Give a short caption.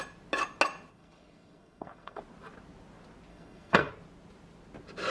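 Kitchen knife tapping and scraping on a wooden cutting board in a quick run of sharp clicks as chopped basil is pushed off into a glass bowl.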